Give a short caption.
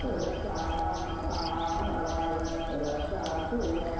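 A bird chirping rapidly in the background.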